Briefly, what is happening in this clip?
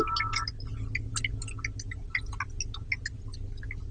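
Computer keyboard being typed on.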